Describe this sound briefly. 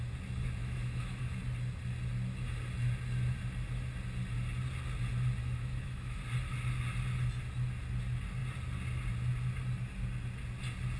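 Freight train of covered hopper and tank cars rolling past at steady speed: a continuous low rumble of wheels on rail.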